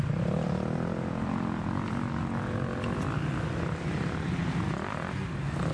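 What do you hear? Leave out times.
Motocross dirt bikes revving and passing one after another on a dirt track, their engines repeatedly rising and falling in pitch as the riders open and shut the throttle and change gear.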